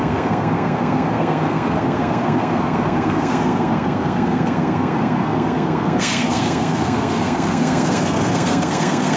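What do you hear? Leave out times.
Fire engine's diesel engine running steadily while it pumps.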